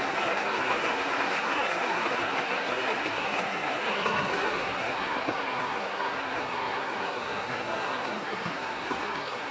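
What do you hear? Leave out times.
Model trains running past on the layout track.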